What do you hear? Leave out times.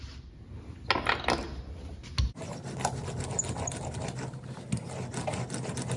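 Hands rubbing and smoothing a vegetable-tanned leather backing strip down onto a latigo belt strap in soft, uneven strokes.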